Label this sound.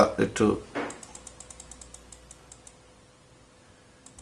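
computer keyboard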